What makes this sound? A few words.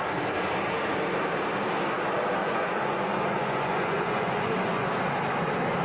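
jet engine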